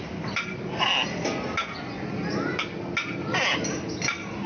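Palm cockatoo mimicking the 'tokke' call of a tokay gecko: four short calls, each falling in pitch, mixed with sharp clicks.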